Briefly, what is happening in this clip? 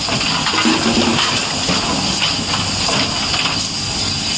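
Pneumatic rotary cap-lining machine running its foil-inserting cycle.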